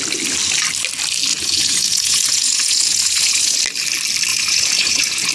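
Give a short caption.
Water running down the long drinking trough of a racing-pigeon transport trailer as it is filled, a steady trickling rush.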